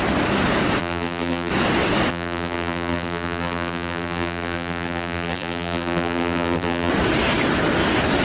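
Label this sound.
weir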